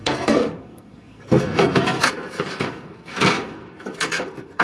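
Metal grill grates being lifted out of a gas grill, scraping and clanking against the grill body in several short bursts.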